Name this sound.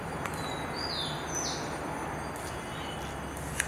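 bird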